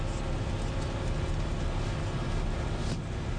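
Tour bus running along a road, heard from inside the cabin: a steady low rumble of engine and road noise with a faint steady hum, and two brief sharp rattles, one just after the start and one about two and a half seconds in.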